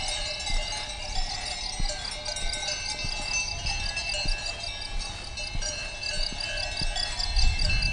Chleiniweid/ kleine Weide
Kuhweide Chleiniweid, Kuhglocken, Sonntagswandersocken